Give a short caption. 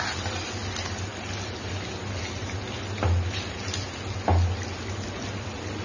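Thick chicken-and-onion masala sizzling quietly in a kadai as a spatula stirs it.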